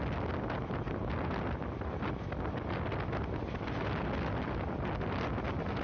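Wind buffeting a phone's microphone held out of the window of a fast-moving passenger train, over the steady rumble of the coach running on the track. The noise is loud and even throughout, with no distinct knocks or horn.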